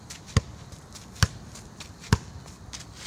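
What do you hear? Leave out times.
A football juggled on the outside of the left foot.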